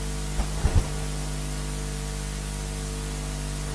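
Steady low electrical hum with a faint hiss, and a few brief low thumps about a second in.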